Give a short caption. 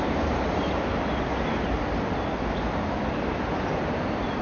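Steady outdoor background noise, a low rumble with a hiss over it, and faint high bird chirps every so often.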